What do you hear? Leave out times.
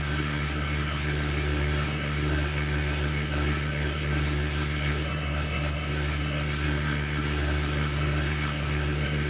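Steady low electrical hum with several evenly spaced tones, and a faint high whine above it.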